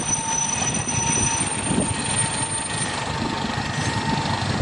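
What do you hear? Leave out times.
Diesel single-decker buses running and pulling away.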